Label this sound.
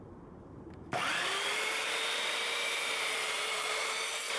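mitre saw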